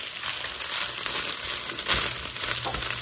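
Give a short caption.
Fried rice with egg and vegetables sizzling in a nonstick frying pan as a spatula tosses and stirs it, with a steady hiss and irregular scrapes and scuffs of the spatula through the rice and against the pan.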